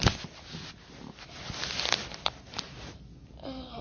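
Handling noise from a phone camera being moved: a sharp bump just after the start, then rustling and scattered clicks for a couple of seconds, dying down near the end.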